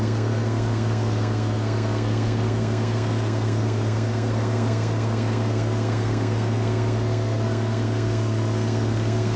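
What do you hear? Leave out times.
Gleaner combines running while harvesting.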